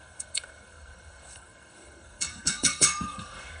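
A 70-watt high pressure sodium ballast trying to strike an arc in a 1000-watt sodium bulb that has just gone out, over a low steady hum. It is quiet at first; then, about two and a half seconds in, a burst of irregular sharp clicks with a faint high buzz runs for about a second and a half.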